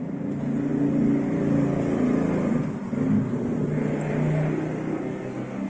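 Original 1970s Mitsubishi SP Type passenger elevator arriving and its doors opening: a loud, low, wavering mechanical rumble that starts as the car arrives and eases off near the end.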